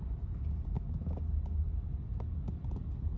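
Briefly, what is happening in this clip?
Steady low rumble of a car's engine and road noise heard from inside the cabin while it moves, with a few faint scattered clicks.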